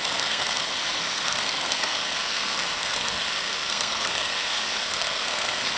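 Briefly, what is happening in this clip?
An HO scale model freight train, a Union Pacific reefer train led by an SD70ACe, running past on the track: a steady rolling noise from the wheels.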